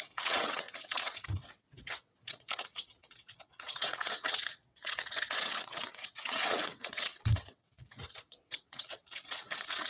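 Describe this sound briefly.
A few light clicks and taps of cards being handled.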